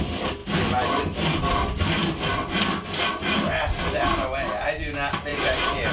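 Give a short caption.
Hardie cement board scraping and rubbing as the sheet is worked to fit a tight opening.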